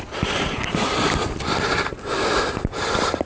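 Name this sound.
footsteps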